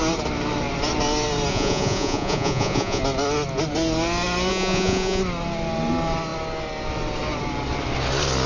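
A KTM 65 dirt bike's small two-stroke single-cylinder engine under way, its pitch rising and falling again and again with the throttle as it is ridden.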